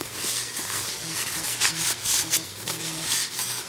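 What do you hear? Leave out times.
Cloth rubbing and buffing oiled wooden utensils and a bamboo cutting board.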